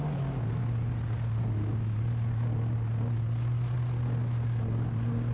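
Sea-Doo GTI 130 jet ski's three-cylinder four-stroke 4-TEC engine running at a steady cruising speed, its drone holding one pitch, with wind and water spray rushing past.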